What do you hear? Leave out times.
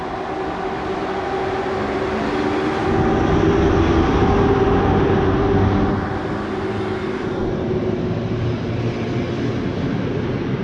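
EP07 electric locomotive pulling a passenger train away from the platform.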